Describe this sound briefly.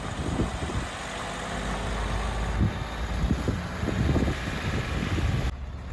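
A vehicle driving on a rough road: a steady low rumble of engine and road noise with irregular low thumps.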